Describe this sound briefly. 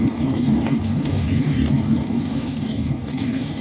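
Steady low rumble of a car's engine and tyres on a wet road, heard from inside the cabin while driving.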